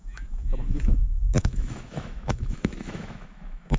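Four shotgun shots fired at passing doves, sharp single cracks: the loudest about one and a half seconds in and just before the end, with two more in between, the second of them fainter.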